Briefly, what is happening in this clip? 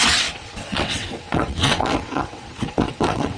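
A folded paper poster being unfolded and smoothed out by hand: faint, irregular paper crinkles and rustles.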